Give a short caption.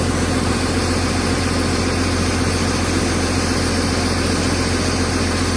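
Hyundai hydraulic excavator's diesel engine idling steadily.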